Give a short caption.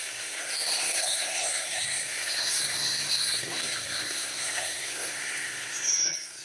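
Small handheld electric power tool running against the metal shock absorber inside its coil spring, stripping the old paint with a rough, scraping grind.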